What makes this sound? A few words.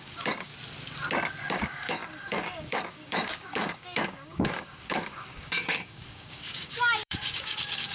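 cleaver chopping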